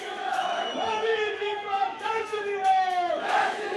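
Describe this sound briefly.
A large crowd shouting and cheering, many raised voices overlapping at once.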